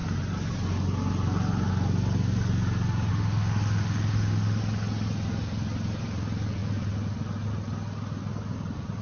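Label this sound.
engine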